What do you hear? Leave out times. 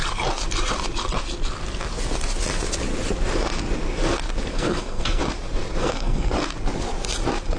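Shaved ice crunching as it is eaten with a spoon.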